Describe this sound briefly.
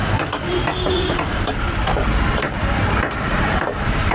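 Butcher's cleaver chopping goat meat and bone on a wooden log chopping block.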